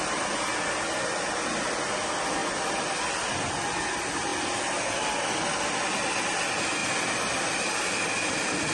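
Hair dryer blowing steadily, with one short low thump near the end.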